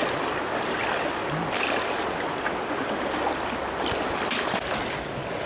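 Shallow stream running over stones, with the splashing of feet wading through the water. A single sharp splash or knock stands out about four seconds in.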